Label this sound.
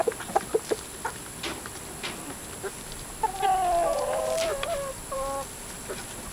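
chicken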